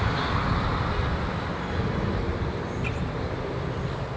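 Steady outdoor background noise, a low rumble and hiss, with a couple of faint short high chirps.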